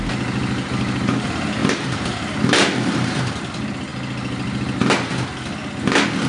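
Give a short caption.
KTM 690 SMC-R's single-cylinder engine idling through a full Akrapovic exhaust, a steady thumping idle.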